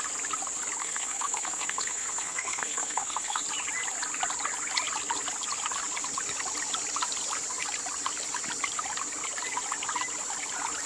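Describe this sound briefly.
Natural outdoor ambience: continuous trickling like running water, over a steady high-pitched hiss or drone.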